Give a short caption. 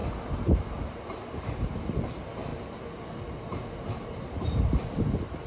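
A long freight train of loaded open box wagons rolling past on a curve: wheels clattering over the rail joints.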